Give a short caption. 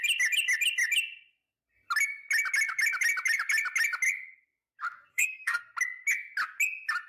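Yellow-vented bulbul (trucukan) singing.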